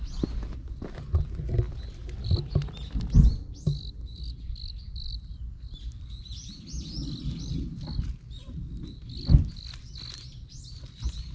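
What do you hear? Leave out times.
Outdoor ambience of many short, high chirps repeating throughout, from birds or insects in the greenery. A few dull thumps sound close to the microphone.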